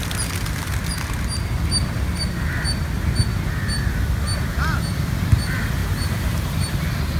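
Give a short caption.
A flock of birds calling over the beach, with short crow-like caws scattered through a steady low rumble of wind and sea.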